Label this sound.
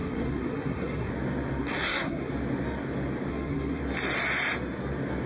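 air puff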